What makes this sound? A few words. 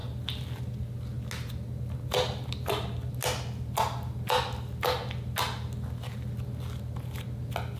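slime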